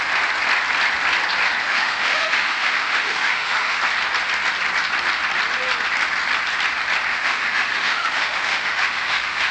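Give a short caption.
A congregation applauding with sustained clapping from many hands.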